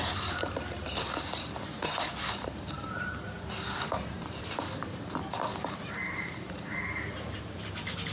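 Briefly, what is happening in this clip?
Hands squeezing and tossing ivy gourd strips in a spice coating in a bowl.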